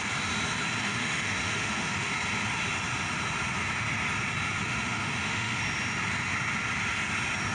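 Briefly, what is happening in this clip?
Boeing 737-400's CFM56-3 turbofan engines running at taxi power as the airliner moves along the taxiway.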